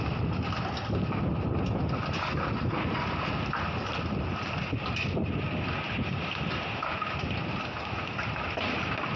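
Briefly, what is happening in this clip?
Strong sandstorm wind gusting and buffeting the microphone in a loud, rising-and-falling rush, with a few short clicks mixed in.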